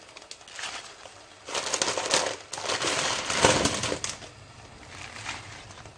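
Fresh spinach leaves crinkling and rustling as they are handled in a pot, in several irregular bursts a second or so long.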